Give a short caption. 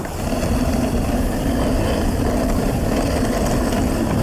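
Dog sled moving along a packed snow trail.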